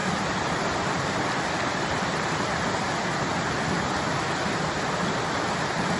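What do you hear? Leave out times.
Shallow rocky creek running over stones and small cascades: a steady rush of flowing water.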